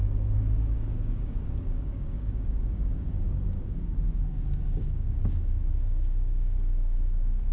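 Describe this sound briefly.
Peugeot 206 on the move: a steady low engine and road rumble.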